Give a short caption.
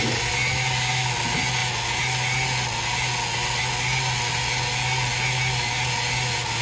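Toma M900 35mm camera's built-in film motor running steadily as it rewinds the finished roll of film back into its cassette.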